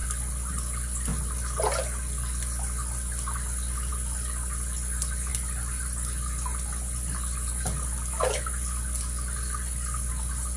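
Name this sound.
lock pick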